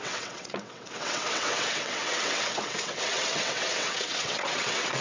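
Paper gift bag rustling and crinkling as a hand rummages inside it, with a few light knocks.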